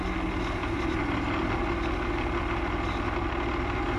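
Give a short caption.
ATV engine running steadily while the quad cruises along a paved road.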